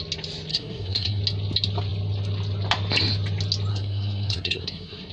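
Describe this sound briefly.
Cooking oil in a kadhai heating on the stove for deep-frying, giving off scattered faint crackles and ticks over a steady low hum.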